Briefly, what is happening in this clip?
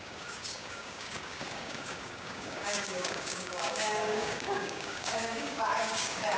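People talking indistinctly in a large hall.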